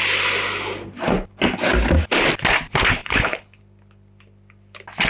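A steady hiss fading out about half a second in, then two quick runs of sharp paper snaps and crackles, about four or five a second, as the pages of a building-instructions booklet are flipped; a pause of about a second separates the runs.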